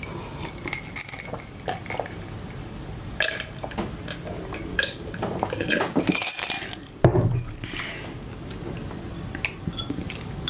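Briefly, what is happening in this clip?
Close-up wet eating sounds of fufu and slimy okra soup eaten by hand: fingers squelching in the soup, lip smacks and chewing, with irregular small clicks against the plate.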